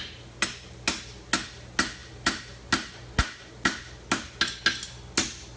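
Steady hand-hammer blows on aluminum horseshoe stock over an anvil, about two strikes a second, flattening a toe bend; some blows ring briefly off the anvil.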